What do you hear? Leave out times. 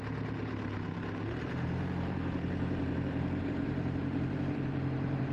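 Zetcat LL60 skid steer loader's engine running as the machine drives and turns. Its engine note shifts up and down in steps several times.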